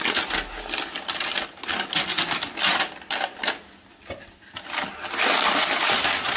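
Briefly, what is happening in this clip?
Tissue paper crinkling and rustling as it is unfolded and pulled from around a pair of sneakers in a shoebox, in several long stretches with short pauses between.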